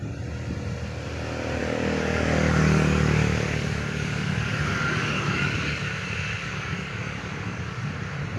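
A motor vehicle passing by, its engine tone sliding down in pitch as it goes past, loudest about three seconds in, then fading into a steady hiss.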